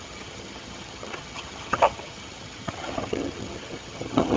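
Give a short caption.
Cardboard wand boxes being handled and moved by hand.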